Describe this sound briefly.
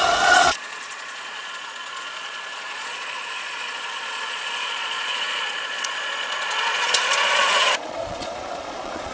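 Traxxas TRX-4 RC crawler's electric motor and gearbox whining steadily as it drives over dirt.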